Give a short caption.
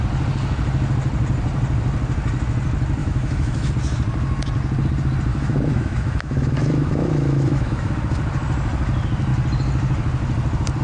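Quad bike engines idling steadily with a low, even hum.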